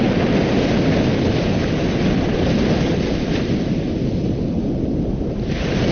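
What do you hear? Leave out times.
Ocean surf ambience: waves washing in and out in long surges, with a few brief lulls between swells.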